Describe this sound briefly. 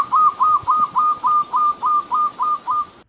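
Zebra dove (perkutut) cooing. It gives two short rolling phrases.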